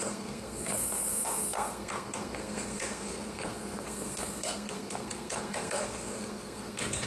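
Food being spooned and pressed down into plastic meal-prep containers: a run of small clicks and taps of utensil on plastic, with a short hissing rustle about a second in.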